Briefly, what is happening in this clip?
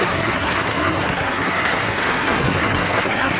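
Dogfight battle sound: fighter aircraft engines droning under continuous machine-gun fire.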